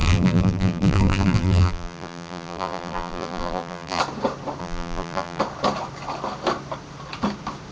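Small cardboard accessory box being handled and opened: a dense burst of crackling and rustling for about two seconds, then scattered taps and rustles as the lid is worked open.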